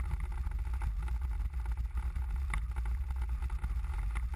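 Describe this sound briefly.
Mango velomobile rolling along: a steady low rumble from the wheels and the enclosed shell, with frequent small rattles, much of it over cobblestones.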